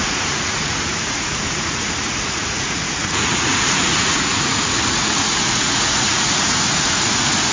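Mountain river (Afon Llugwy) rushing over rocky rapids below a stone bridge, a steady wash of water noise. About three and a half seconds in it gets louder and brighter.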